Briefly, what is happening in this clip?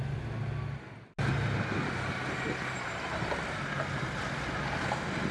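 Diesel engine of a heavy earthmoving machine running steadily under load, with a low drone that rises and falls a little.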